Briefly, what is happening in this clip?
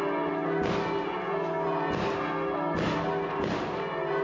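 Church bells ringing steadily, several bells sounding together.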